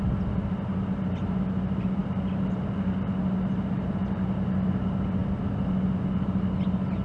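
Beechcraft T-34 Mentor's engine and propeller, a steady distant drone from the aircraft on approach, holding one low pitch and level throughout.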